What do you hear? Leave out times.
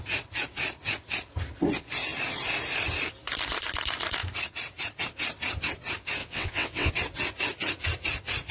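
Aerosol can of clear lacquer spraying onto a painted scooter panel.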